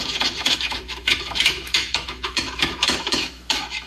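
Screwdriver scraping and scratching inside the steel eye of a golf cart's leaf spring in quick, uneven strokes, clearing out rust and built-up junk left where the bushings were worn away.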